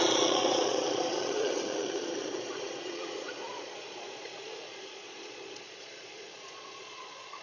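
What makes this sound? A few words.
vehicle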